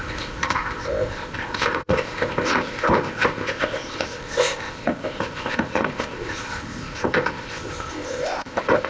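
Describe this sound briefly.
Machete blade working a bamboo strip against a wooden chopping block.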